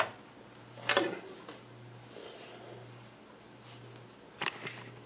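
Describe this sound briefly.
Handling knocks as canned goods and a glass sign are moved about on a glass-topped table.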